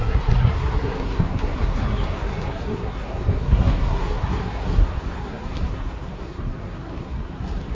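Wind rumbling unevenly on the microphone of a camera riding on a bicycle, over a steady wash of city traffic noise, with a few faint rattling clicks.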